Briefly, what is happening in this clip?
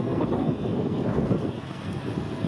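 John Deere 8RX 410 tracked tractor's diesel engine running under load as it pulls a slurry tanker and strip-till rig past at close range.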